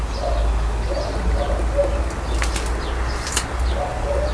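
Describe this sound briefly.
Doves cooing over and over.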